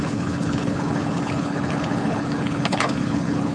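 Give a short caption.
Diesel engine of a tracked over-snow vehicle running steadily.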